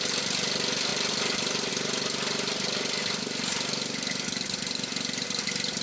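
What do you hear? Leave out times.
Briggs & Stratton Model 8 single-cylinder engine on a vintage David Bradley walk-behind tractor being started.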